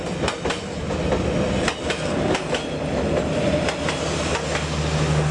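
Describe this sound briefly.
Diesel locomotive hauling a long train of passenger coaches past at close range, the wheels clattering over the rail joints in a steady clickety-clack.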